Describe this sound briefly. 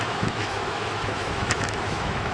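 Wind rushing over the bike-mounted camera's microphone, with car traffic, as a road bicycle rides in a group along a highway.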